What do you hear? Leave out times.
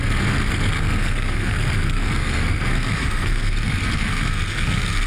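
Car driving fast on a wet track, heard from a camera mounted outside at wheel height: a steady rush of wind and the hiss of the tyre throwing spray, over a low engine rumble.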